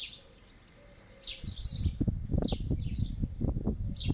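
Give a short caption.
Small garden birds chirping.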